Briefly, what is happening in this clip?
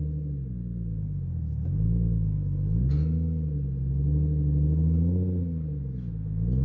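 Nissan Skyline R33's engine running at low speed, with the revs rising and falling repeatedly as the car is eased up the ramps onto a car-carrier trailer. A few short knocks are heard.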